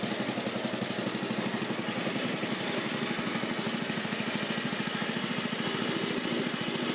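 Bolens garden tractor's small engine running steadily with an even, rapid pulse.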